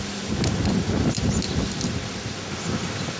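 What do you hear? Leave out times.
Wind rumbling on the microphone.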